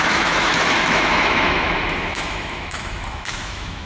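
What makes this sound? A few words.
table tennis ball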